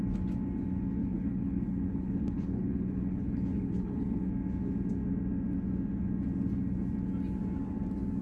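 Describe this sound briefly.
Class 158 diesel multiple unit's underfloor diesel engine idling, heard inside the passenger saloon: a steady low hum with a faint higher whine, the train standing at the platform.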